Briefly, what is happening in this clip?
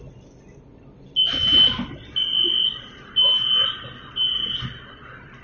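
Door warning beeper of a CSR Zhuzhou AMY light-rail train.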